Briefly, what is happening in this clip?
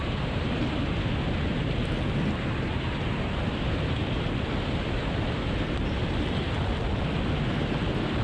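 Bobsled speeding down an ice track, heard from a camera riding on the sled.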